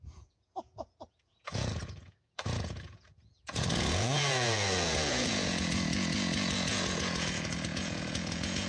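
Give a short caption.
Stihl 660 chainsaw with a 36-inch bar and ripping chain on a Granberg chainsaw mill: a few short sputters as it is pull-started.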